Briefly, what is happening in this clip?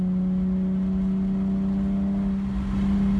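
A car engine running hard on a track lap.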